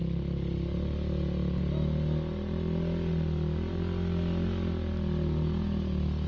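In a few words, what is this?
ATV engine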